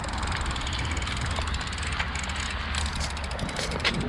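Riding a bicycle: a steady low rumble of wind on the microphone and tyres rolling on the path, with a few faint clicks.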